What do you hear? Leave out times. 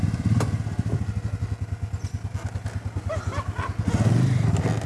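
Polaris Sportsman 500 ATV's single-cylinder four-stroke engine running.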